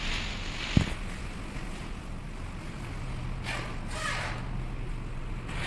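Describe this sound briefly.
Rustling of white disposable coveralls being pulled on, over a steady low hum and hiss.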